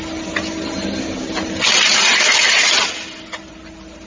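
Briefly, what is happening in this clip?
Aluminium tubes and fins clicking and clinking as they are set by hand into the comb rack of an intercooler core builder machine.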